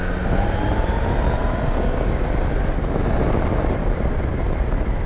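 Motorcycle under way: its engine running beneath heavy wind rush on the camera microphone, with a faint rising engine note about half a second in.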